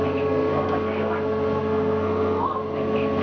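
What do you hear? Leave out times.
Engine of a DUKW amphibious tour vehicle running steadily while afloat, a constant drone, with people's voices faintly in the background.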